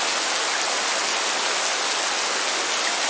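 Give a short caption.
Steady rain falling: an even, unbroken hiss, strongest in the high range, with no thunder or other distinct sounds.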